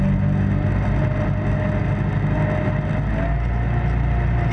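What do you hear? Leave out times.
Jet boat running fast on a river: a steady engine drone with a whine that drifts up and down in pitch, over the rush of water and spray.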